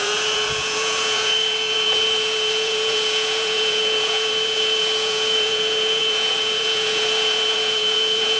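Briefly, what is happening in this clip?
Novete cordless handheld wet-and-dry vacuum cleaner switched on.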